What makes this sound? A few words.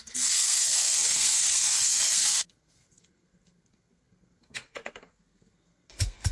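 water tap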